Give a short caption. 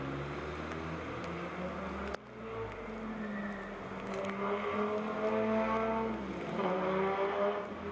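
Audi Sport Quattro S1's turbocharged five-cylinder rally engine revving hard through the gears, the note rising in repeated sweeps and dropping back at each shift or lift between bends.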